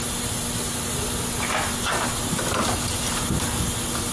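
Steady background hiss, then, from about two seconds in, a handful of light knocks and scuffs as small wooden pieces are handled on the workbench.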